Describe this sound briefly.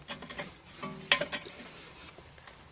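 Hands working a parking-brake cable back into a rear brake caliper: irregular light clicks, scrapes and rattles of metal parts.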